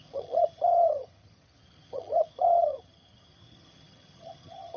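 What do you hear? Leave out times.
Spotted dove cooing over and over.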